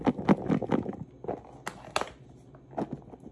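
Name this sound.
plastic tub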